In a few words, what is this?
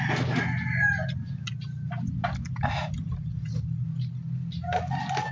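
rooster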